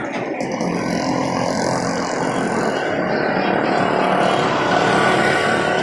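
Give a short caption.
Steady road traffic noise on a busy city street, with vehicle engines running.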